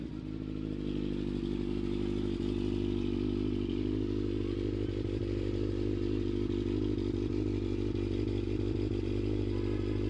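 Kawasaki Ninja 1000's 1,043 cc inline-four engine idling steadily through its twin exhausts, with no revs.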